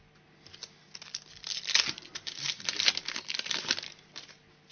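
Pokémon booster pack's foil wrapper crinkling and tearing as it is opened: a faint run of crackles for about three seconds, starting one and a half seconds in.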